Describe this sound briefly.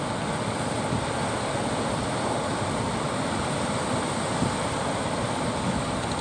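Strong wind on the microphone with surf, a steady low rumbling rush with no clear pitch.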